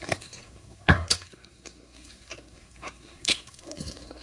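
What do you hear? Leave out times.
Close-miked chewing of a Chipotle steak burrito with lettuce and salsa: wet smacking and clicking mouth sounds throughout.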